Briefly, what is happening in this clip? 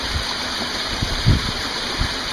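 Waterfall pouring down a rock face into a canyon: a steady rush of falling water.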